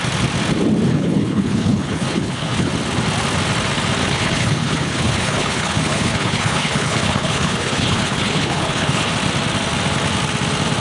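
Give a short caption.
Engine of a walk-behind tractor running steadily.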